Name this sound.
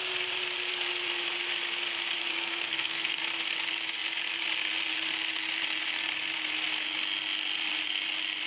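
power tool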